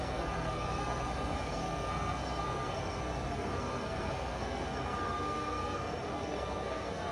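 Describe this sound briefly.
Engine-room machinery of a river towboat running.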